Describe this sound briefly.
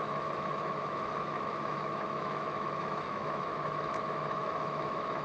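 Milling machine spindle running at a steady speed: a constant hum with a fixed high whine.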